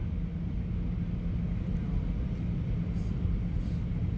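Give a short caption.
Steady cabin noise of an Airbus A320 rolling along the runway after landing: a low rumble with a steady hum.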